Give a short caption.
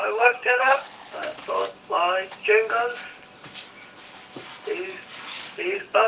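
Speech heard over a telephone: a thin voice in short phrases.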